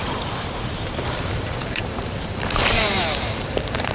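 Fishing rod and reel: a sharp click about two seconds in, then a short hiss with a falling whir as line pays off the reel on a cast, followed by a few light ticks.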